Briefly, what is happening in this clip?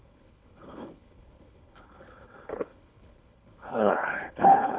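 A man's wordless groans and sighs of exasperation: two short sounds.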